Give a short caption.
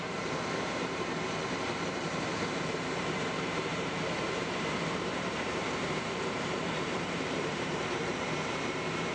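Steady engine drone of emergency vehicles idling: fire apparatus and an ambulance running in place, a constant noise with a few steady high tones through it and no siren.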